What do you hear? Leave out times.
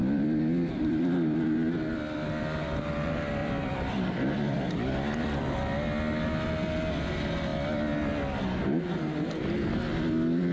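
Motocross bike's single-cylinder engine being ridden hard round a dirt track, its pitch repeatedly rising and falling as the rider opens and shuts the throttle and shifts gears through the corners and straights.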